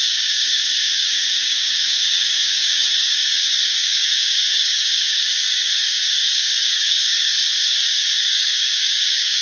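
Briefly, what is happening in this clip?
Cicadas singing: a loud, steady, unbroken high buzz that holds the same pitch throughout.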